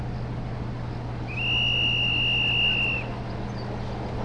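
A high, steady whistle-like tone held for about a second and a half in the middle, over a steady low hum.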